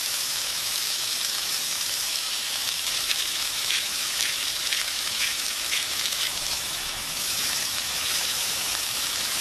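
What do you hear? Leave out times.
Diced watermelon rind, onion and tomatoes sizzling in hot oil in a frying pan.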